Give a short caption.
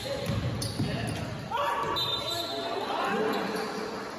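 Live basketball game in a large gym hall: the ball bouncing on the court floor while players and spectators shout, all echoing in the hall.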